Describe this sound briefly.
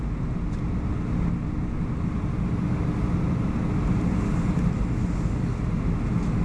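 Airbus A321-200 cabin noise while taxiing: the jet engines' steady low hum and rumble heard from a window seat.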